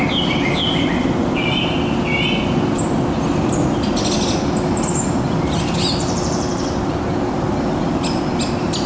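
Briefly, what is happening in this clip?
Woodland songbirds calling: a scatter of short, thin, mostly falling chirps, over a faint steady low hum.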